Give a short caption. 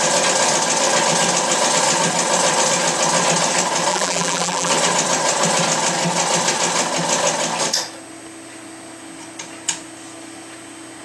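Vintage black sewing machine running continuously as it stitches heavy fabric.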